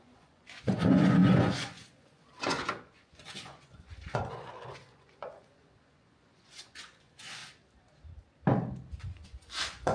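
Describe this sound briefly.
Pots and cooking utensils being handled: a series of irregular clatters and knocks.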